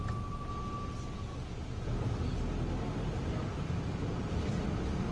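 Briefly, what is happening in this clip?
Cabin noise inside a Toyota Coaster BB43 Euro II diesel minibus under way: the engine's steady low running with road rumble.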